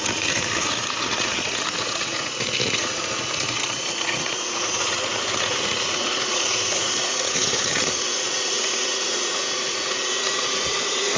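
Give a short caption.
Electric hand mixer starting up and beating egg yolks with sugar.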